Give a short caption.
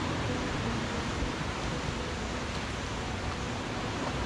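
Mountain stream rushing over rocks.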